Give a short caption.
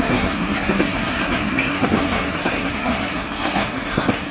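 Freight train wagons rolling past on steel wheels, clacking over the rail joints. The sound slowly fades as the train draws away.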